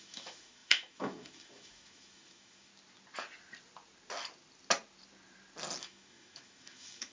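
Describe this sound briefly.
Plastic acrylic paint bottles being handled on a table: scattered light clicks and knocks of caps and bottles, with a few brief soft rustles as paint is squeezed out into a plastic tray.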